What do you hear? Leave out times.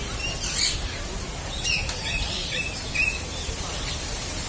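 Birds calling with short, high chirps, several times in a few scattered clusters, over a steady low rumble.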